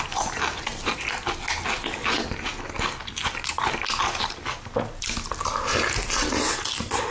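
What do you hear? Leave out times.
Close-miked chewing and biting, with irregular crunches and wet mouth clicks, as a person eats crunchy spicy cabbage kimchi with rice and Spam.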